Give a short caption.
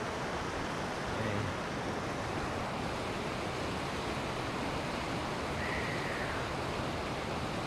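Linville River rushing over rocks: a steady, even rush of whitewater.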